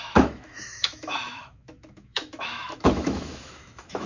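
Two heavy thuds, about half a second in and again about three seconds in, as a Juki sewing machine is set down hard on a work table, with smaller knocks and clatter between them.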